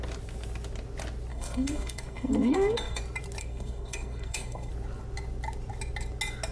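Wire whisk scraping and tapping against the inside of a glass Pyrex measuring cup as thick marinade is scraped out into a plastic bag: a string of small clicks and clinks. A short rising tone sounds about two and a half seconds in.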